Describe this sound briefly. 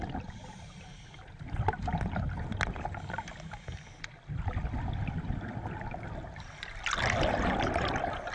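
Scuba diver breathing through a regulator underwater.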